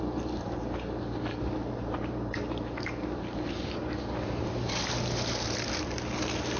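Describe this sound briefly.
A few small clicks of eating by hand.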